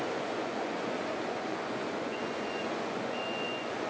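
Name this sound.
reversing alarm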